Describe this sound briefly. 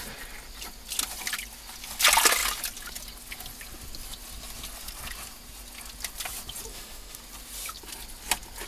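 Gloved hands digging by hand through wet mud and standing water at the bottom of an old privy pit, with scattered scrapes and knocks.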